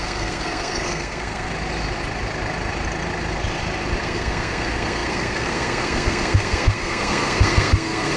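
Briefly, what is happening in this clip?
Racing go-kart heard from onboard, its motor running continuously at speed with the pitch rising and falling through the corners.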